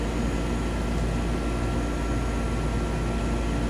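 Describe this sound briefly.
A heavy rotator tow truck's diesel engine runs steadily while its boom is at work.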